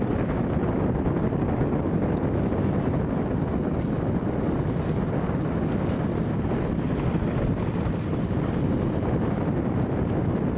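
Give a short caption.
Steady wind buffeting the microphone on a moving motorcycle, a heavy low rumble, with the bike's running and road noise mixed in.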